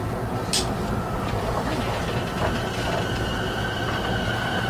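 Interior of a JR 209-series electric commuter train at a station stop: a steady low rumble, a short sharp hiss of air about a second in, then a faint steady high whine from about halfway through as the train gets ready to depart.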